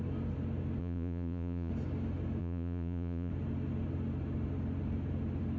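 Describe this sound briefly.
Cabin noise inside a Class 159 Sprinter diesel multiple unit running at speed: a steady drone from its underfloor diesel engine over the rumble of wheels on rail.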